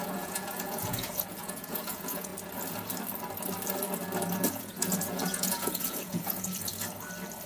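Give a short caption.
Kitchen tap running into a stainless steel sink, the stream splashing over hands and fish as they are rinsed.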